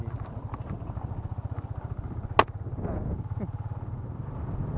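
Yamaha Exciter 150's single-cylinder four-stroke engine running at low speed with a steady low pulsing. A single sharp knock comes about halfway through.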